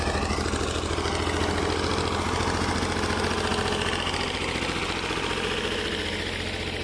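Fiat tractor's diesel engine working under load as it drags a rear scraper blade through sand, a steady rapid beat that grows somewhat fainter in the last few seconds.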